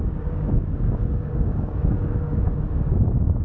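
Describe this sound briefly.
Wind buffeting the microphone of a camera mounted on a moving car, over the steady low rumble of the car on the road.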